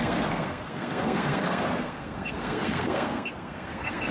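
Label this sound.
waves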